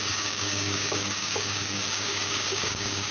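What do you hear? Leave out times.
Bean sprouts sizzling in hot oil in a frying pan while a spatula stirs them, with a few sharp taps of the spatula against the pan. A steady low hum runs underneath.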